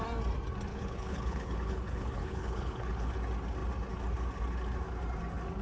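Skid steer loader's engine running steadily with a low, even drone, heard from the operator's seat in the cab.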